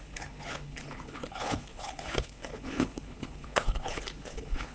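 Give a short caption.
A person chewing a mouthful of soft, powdery white ice close to the microphone: a continuous run of crisp crunches and crackles, with a few louder crunches scattered through it.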